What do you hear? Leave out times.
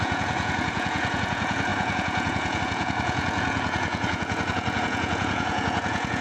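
Two-wheel power tiller's single-cylinder diesel engine running steadily as it pulls its cage wheels through a flooded, muddy paddy field.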